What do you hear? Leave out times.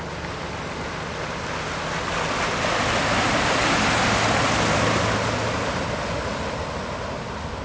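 Floodwater rushing across a road, with wind on the microphone and the low hum of vehicles driving through the water.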